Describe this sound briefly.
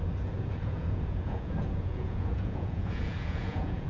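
Vintage electric train running through an underground tunnel, heard from inside the driver's cab: a steady low rumble of wheels and running gear, broken by several short bursts of hiss.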